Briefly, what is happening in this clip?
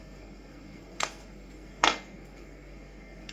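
A table knife cutting a rolled flatbread on a divided plate, the blade knocking against the plate in a series of sharp, irregularly spaced clicks, about nine in all.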